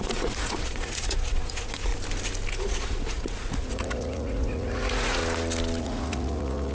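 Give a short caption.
Rustling of dry brush and crunching in snow as someone moves about picking berries by hand.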